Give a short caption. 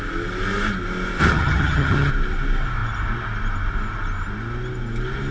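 Drift car's engine heard from inside the cabin, its revs climbing and falling again and again as the car is driven sideways through a run.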